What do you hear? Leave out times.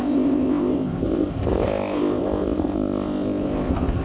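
Yamaha WR250F dirt bike's single-cylinder four-stroke engine under way, its pitch rising and falling again and again as the throttle is worked.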